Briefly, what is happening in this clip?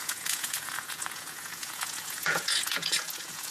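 Beaten eggs for a cheese omelette frying in a nonstick pan with a steady sizzle, broken by occasional sharp knocks and scrapes in the pan.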